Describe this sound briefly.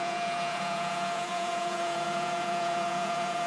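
A power tool's electric motor running steadily with a high, constant whine.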